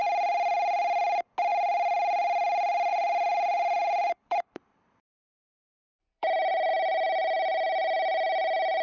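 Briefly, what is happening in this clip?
Japanese railway platform electric bells ringing: four Kanno-type opening bells.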